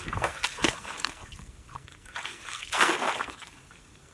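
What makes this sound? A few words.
water splashing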